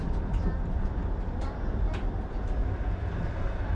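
Shonan Monorail suspended train running at speed, heard from inside the cab: a steady heavy low rumble of its rubber tyres in the overhead box-beam track and its traction motors, with a few faint sharp ticks.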